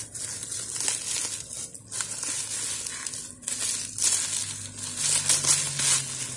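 Bubble wrap and plastic film crinkling and crackling steadily as they are handled and unwrapped, over a faint low steady hum.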